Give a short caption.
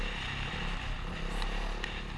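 Dirt bike engines running on the road, the pitch rising and falling as they rev and shift, heard from the rider's helmet with heavy wind noise on the microphone.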